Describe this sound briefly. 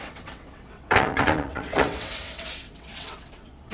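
Several short bursts of rattling and clatter from dry dog food being dished out into bowls.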